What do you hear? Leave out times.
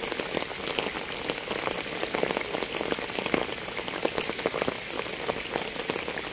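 Steady rain falling on a surface: a dense, even patter of many small drops, with a few louder single drops here and there.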